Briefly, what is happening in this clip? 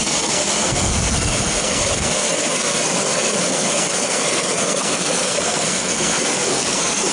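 Small stream rushing and splashing over rocks in a little cascade, a steady even rush of water.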